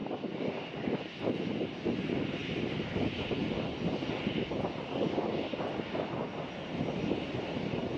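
Airbus A330-300 jet engines at climb thrust: a steady, ragged, crackling roar as the airliner climbs away, easing off slightly toward the end.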